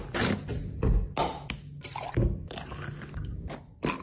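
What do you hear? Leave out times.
Kitchen prep sounds: utensils knocking and clinking against bowls and pans.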